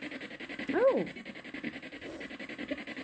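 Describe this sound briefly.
Ghost-box style radio sweep played through a small speaker.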